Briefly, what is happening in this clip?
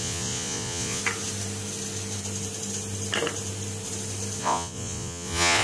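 A few light clicks and knocks as the clear plastic bowl of an electric chopper is handled and ginger pieces are dropped into it.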